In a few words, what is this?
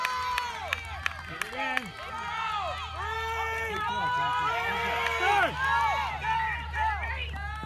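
crowd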